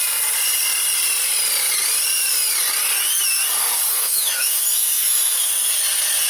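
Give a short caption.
Corded circular saw cutting through the thin aluminium top of a boat fuel tank.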